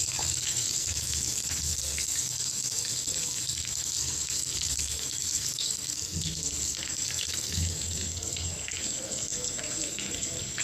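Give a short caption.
Egg-coated chicken pieces shallow-frying in hot oil in a frying pan: a steady sizzle dotted with many small crackles and pops.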